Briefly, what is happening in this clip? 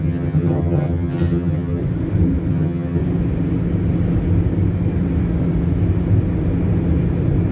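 Toronto Rocket subway train running between stations, heard from inside the car: a steady low rumble and hum of the motors and wheels on the track.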